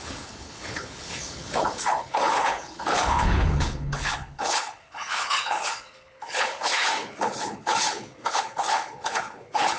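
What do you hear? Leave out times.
Steel trowel scraping across a fresh burnt-cement (cimento queimado) wall coating as it is pressed on to burnish the effect.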